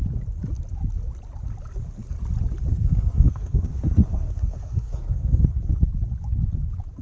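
Wind buffeting the microphone: a gusting low rumble that comes up suddenly at the start and grows stronger from about two and a half seconds in.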